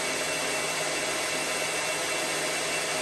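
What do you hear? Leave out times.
Metal lathe running steadily under power feed, a carbide-insert tool taking a facing cut across the parted-off end of a small turned part; a constant machine hum with several steady tones running through it.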